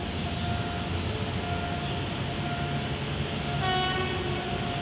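A diesel locomotive's horn gives one short blast about four seconds in, over a steady rumble of road traffic.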